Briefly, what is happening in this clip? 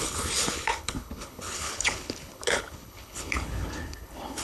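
Mouth sounds of a person eating ice cream: sharp wet clicks and smacks throughout.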